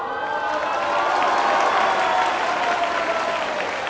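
Audience applauding with cheering voices, swelling to its loudest about halfway through and easing a little near the end.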